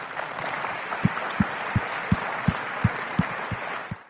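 Audience applauding after a talk, a dense steady clapping. From about a second in, a steady low thump repeats about three times a second beneath it.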